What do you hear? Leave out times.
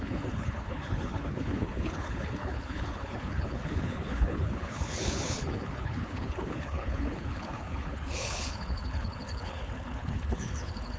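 Wind rushing over a handlebar-mounted phone's microphone, mixed with the tyre roll of a mountain bike on a tarmac path. A few short hissing puffs stand out, and faint bird chirps come through now and then.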